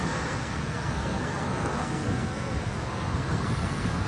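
Steady road traffic noise mixed with wind buffeting the microphone.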